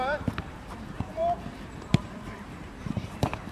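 A football being struck during play: three sharp thuds, the loudest about two seconds in. A brief voice is heard at the start, with faint background voices.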